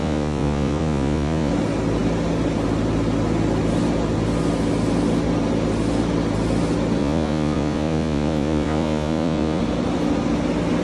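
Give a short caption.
JCB backhoe loader's diesel engine running steadily with a constant drone while the backhoe arm digs out a ditch.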